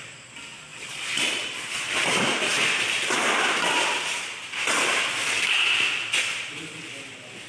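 Badminton rally: rackets striking a shuttlecock about five times, roughly a second apart, each crack sharp and echoing.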